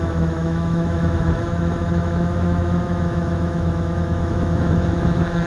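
Blade 350 QX quadcopter's four brushless motors and propellers running with a steady, close-up hum, picked up by the camera mounted on its own airframe while it holds a hover.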